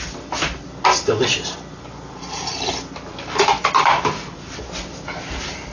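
Kitchen items being handled on a countertop: a few scattered knocks and clatters, the loudest cluster about three and a half seconds in.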